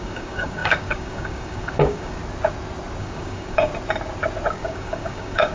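Metal parts of a disassembled reciprocating compressor clicking and clinking as a plate is fitted onto the top of the cylinder: a handful of light, irregular ticks, the loudest about two seconds in.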